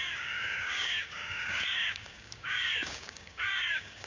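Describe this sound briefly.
A bird cawing: four harsh calls in quick succession, the first two longer than the last two.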